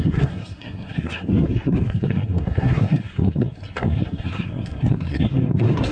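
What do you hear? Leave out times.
Wind buffeting the microphone over waves washing against a small outrigger boat on choppy sea, with scattered knocks against the hull.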